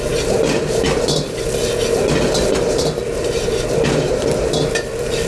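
A metal ladle clanks and scrapes against a wok in irregular strokes as chicken pieces and dried chillies are stir-fried over medium heat. The food sizzles steadily under a constant low hum.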